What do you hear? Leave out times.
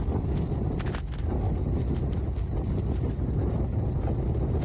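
Storm-force wind gusting hard across open snow and buffeting the microphone with a loud, low rumble.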